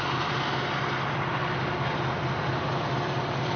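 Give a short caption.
Diesel locomotives approaching slowly around a curve, a steady low engine rumble that grows louder as they near.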